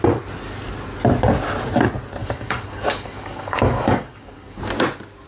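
Plastic clunks and clicks as a blender jar is handled, its blade base fitted and the jar set on the motor base, about ten knocks in all. Near the end the electric blender motor switches on with a sudden loud, steady whirr, grinding shallots, garlic, turmeric, ginger and candlenuts with a little water into a spice paste.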